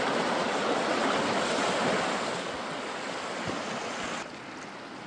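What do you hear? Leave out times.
Shallow stream rushing over rocks, a steady hiss of running water.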